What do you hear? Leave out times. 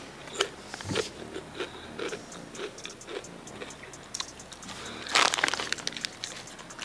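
Salt and vinegar potato chips crunching as they are bitten and chewed, in short bouts with pauses between.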